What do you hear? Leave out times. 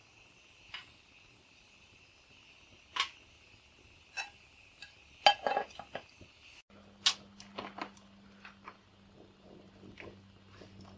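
Cooking over a campfire: a metal utensil clinks and scrapes in a camp pot on a twig stove, mixed with sharp crackles from the wood fire.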